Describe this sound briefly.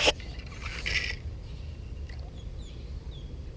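A few sharp splashes and knocks.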